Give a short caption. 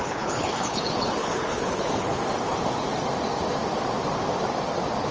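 Mountain stream rushing down a rocky cascade: a steady, even rush of white water over rock. A few brief high chirps sound over it.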